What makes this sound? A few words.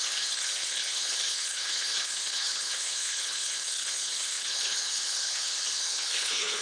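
angle grinder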